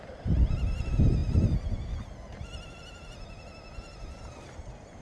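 RC crawler truck's electric motor and gearbox whining as it creeps through muddy water, in two long stretches with a slight waver in pitch, broken by a short pause about two seconds in. Low rumbles are heard near the start.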